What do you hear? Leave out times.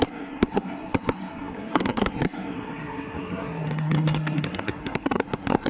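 Fireworks display: a rapid, uneven series of bangs and crackles from aerial shell bursts and ground-fired effects.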